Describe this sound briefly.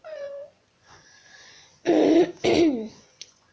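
A young girl making short wordless vocal sounds in several bursts.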